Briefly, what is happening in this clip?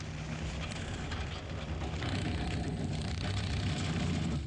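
Diesel engine of a Bobcat T650 compact track loader running steadily under load, with a brush cutter shredding brush and sharp cracks of breaking branches.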